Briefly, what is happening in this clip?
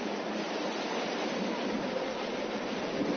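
Swimming-pool water splashing and sloshing against the pool edge as a swimmer swims past close by, a steady rush of water noise.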